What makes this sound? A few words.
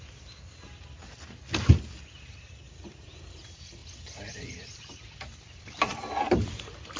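water splashing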